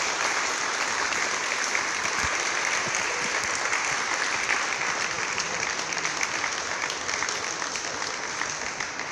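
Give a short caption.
Audience applauding in a cave after the choir's final chord.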